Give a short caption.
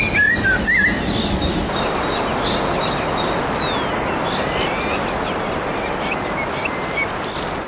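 Several birds calling and singing in overlapping chirps, short rising and falling whistles and rapid buzzy trills.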